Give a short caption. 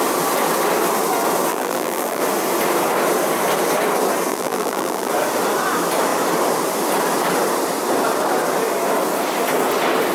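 New York City subway train running past through an underground station: a steady rumble of the cars with repeated sharp clacks of the wheels over rail joints.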